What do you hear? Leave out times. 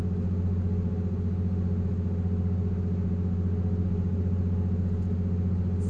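Steady low drone of a ship's running machinery heard on deck, unchanging throughout, with a few faint clicks over it.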